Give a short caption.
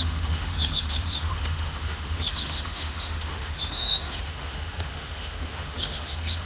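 Young chicks peeping while feeding.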